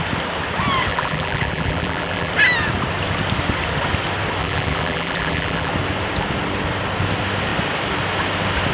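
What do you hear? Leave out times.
Shallow incoming tide rippling over sand flats, a steady wash of water and wind.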